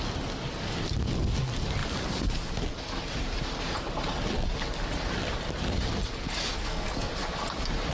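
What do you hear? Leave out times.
Wind buffeting the microphone over the low rumble of a vehicle driving.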